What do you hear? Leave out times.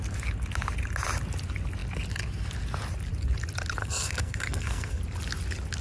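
Raccoon dogs crunching and chewing hard food pellets, with many small crisp crunches scattered throughout over a steady low rumble.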